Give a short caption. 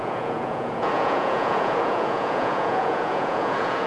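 Steady mechanical din of a car-factory assembly line.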